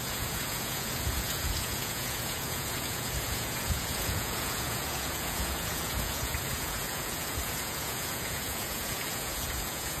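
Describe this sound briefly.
Heavy rain falling steadily, an even hiss, with a few short low bumps now and then.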